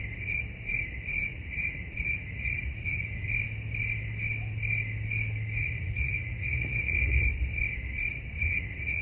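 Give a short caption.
Cricket chirping in a steady, even rhythm of short high-pitched pulses.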